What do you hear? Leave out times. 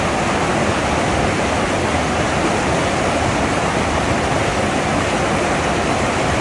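Mountain creek rapids: fast whitewater pouring over and around rock ledges, a loud, steady rush that never lets up.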